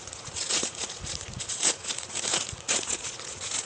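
Clear plastic wrap around a plastic tiffin box crinkling as the box is handled and turned over, in irregular crackles.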